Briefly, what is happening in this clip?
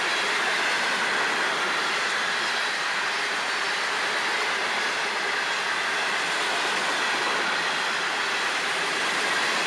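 Freight cars of a Florida East Coast Railway train rolling past, steel wheels on the rails making a steady, continuous noise with a thin high tone that wavers in pitch.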